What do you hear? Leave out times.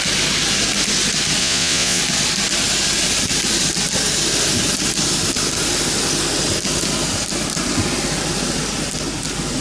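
N-gauge TOMIX Kintetsu 80000 series Hinotori model train running on sectional track: a steady light hiss of wheels on the rails with many small, irregular clicks as the wheels cross the rail joints, slowly growing fainter.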